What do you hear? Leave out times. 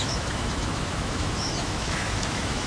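Outdoor ambience: a steady low rumble with a few short, high bird chirps and occasional faint clicks.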